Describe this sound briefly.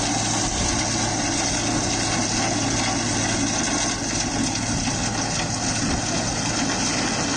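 Deutz-Fahr Agrolux 80 tractor's four-cylinder engine running steadily under load, driving a PTO-powered Maschio Terminator flail shredder that is chopping dry crop residue. The engine hum and the shredder's spinning rotor merge into one dense, unbroken machine noise.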